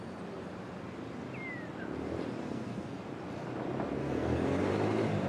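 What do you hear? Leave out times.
A motor vehicle passing by.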